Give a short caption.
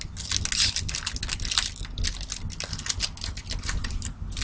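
Crimped foil wrapper of a trading-card pack being torn open and crumpled by hand: a dense run of crinkling, crackling rustles.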